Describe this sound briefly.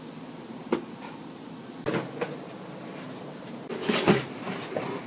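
Cardboard packaging being handled and opened: a few scattered soft knocks, scrapes and rustles.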